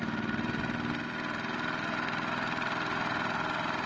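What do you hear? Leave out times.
Kubota walking tractors' single-cylinder diesel engines running steadily while pulling loaded rice-sack trailers through soft, muddy paddy.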